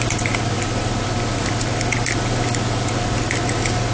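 A handful of faint, scattered clicks of small plastic parts as the arms of a DT71 mini-tweezers tester are handled and fitted together, over a faint steady hum.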